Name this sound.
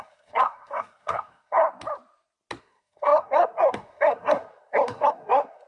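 dog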